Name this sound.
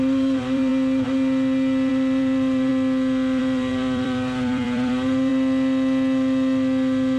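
snowmobile engine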